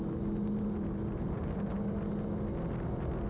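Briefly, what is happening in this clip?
Inline-four sportbike engine at road speed, recorded on the bike.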